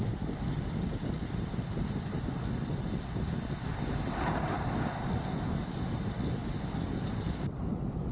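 Steady hiss of rain over a low rumble. The high part of the hiss cuts off suddenly about a second before the end.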